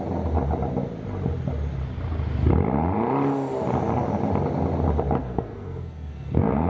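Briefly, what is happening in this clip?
2009 Mini Cooper S's 1.6-litre turbocharged N14 four-cylinder.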